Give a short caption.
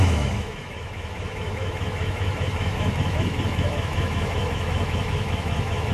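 1965 Plymouth Barracuda's 273 cubic-inch Commando V8, heard at the tailpipe of its single header-style exhaust, finishing a blip of the throttle with its pitch rising and falling.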